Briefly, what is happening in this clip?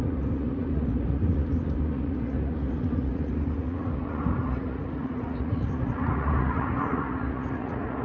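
CF-18 Hornet fighter jet's twin turbofan engines during a flying display pass.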